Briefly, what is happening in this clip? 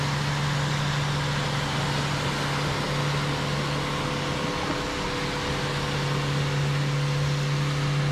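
Mahindra Thar's engine held at steady revs while its wheels spin in deep wet sand.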